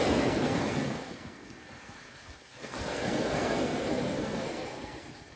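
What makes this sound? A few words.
sea waves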